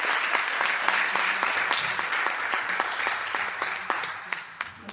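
Audience applauding, a dense crackle of many hands clapping that thins out over the last second and then cuts off abruptly.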